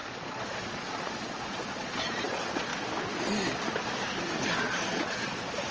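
Water pouring and splashing in a steady, even rush, like a heavy downpour of spray falling into deeper water.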